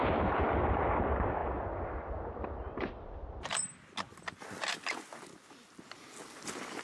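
A single .375 H&H big-game rifle shot, its boom rolling away and dying over about four seconds. A few faint sharp clicks and rustles follow near the end.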